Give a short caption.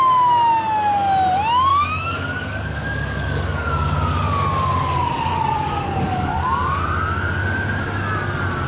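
Fire truck sirens wailing, each cycle rising quickly and falling more slowly, with two sirens overlapping out of step.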